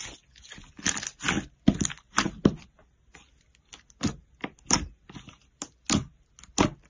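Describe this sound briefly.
Slime being squeezed and worked, giving many irregular sharp pops and crackles with short gaps between them.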